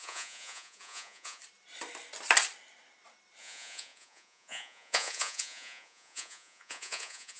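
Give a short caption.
Crushed tortilla chips rattling and crunching in a plastic tub as chicken fillets are pressed into them, with foil trays crinkling and clattering on the table. Irregular small clicks and rustles.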